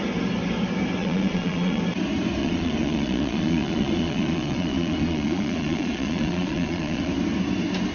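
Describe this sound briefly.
Large burner flames roaring steadily under a giant pan of curry.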